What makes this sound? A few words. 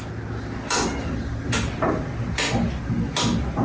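rotary switch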